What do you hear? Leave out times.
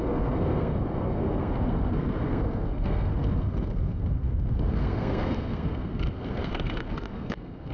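Wind from a paraglider's flight buffeting an action camera's microphone.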